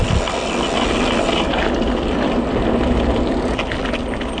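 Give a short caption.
Mountain bike tyres rolling over a gravel path: a steady crunching hiss with many small clicks of stones and rattles from the bike, over a low rumble of wind on the microphone.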